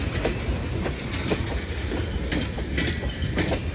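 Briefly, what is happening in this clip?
Freight train of tank cars rolling steadily past close by: a continuous low rumble of wheels on rail, with frequent sharp clicks and clickety-clack as the wheels cross rail joints.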